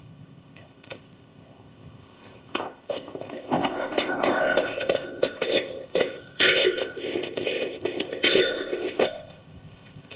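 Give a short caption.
Metal spatula scraping and clinking against a metal cooking pot as green chillies are stirred in it. The clinks come in two quick, dense spells after a mostly quiet start.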